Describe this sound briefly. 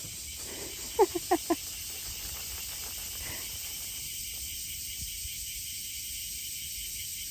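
Chorus of cicadas giving a steady high-pitched buzzing drone.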